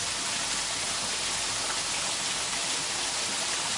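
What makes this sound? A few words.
rushing noise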